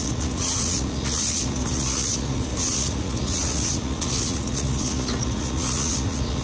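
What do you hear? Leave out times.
Long-handled broom sweeping a paved floor.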